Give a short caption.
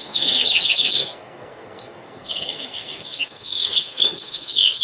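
House wren singing: two long songs of rapid, high-pitched notes.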